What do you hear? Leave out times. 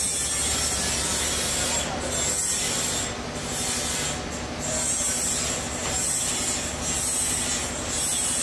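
Band sawmill's blade cutting through a large jackfruit log.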